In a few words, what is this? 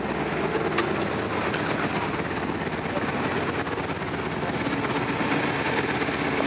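boat engine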